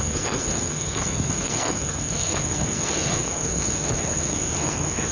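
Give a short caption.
A steady high-pitched chorus of insects droning without pause, with soft footsteps in the grass beneath it.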